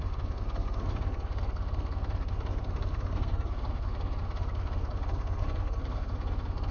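Tractor engine running steadily at idle with a rapid, even chugging beat.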